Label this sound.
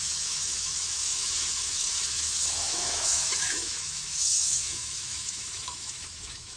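water pouring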